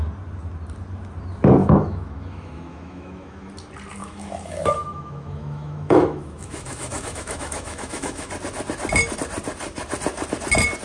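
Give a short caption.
Rasping strokes of food being grated on a metal box grater, in two long stretches. There are a couple of sharp knocks, louder than the grating, before the first stretch.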